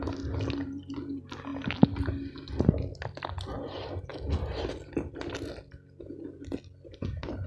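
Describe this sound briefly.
Close-miked eating: chewing mouthfuls of rice and rendang, with crunching of a kerupuk cracker, as many small irregular clicks and crackles.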